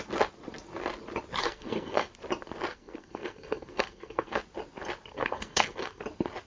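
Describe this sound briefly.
Close-miked chewing of a mouthful of sugar-coated, deep-fried Korean corn dog.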